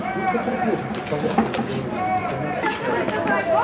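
Voices calling and shouting across a football pitch during play, with one sharp knock about one and a half seconds in.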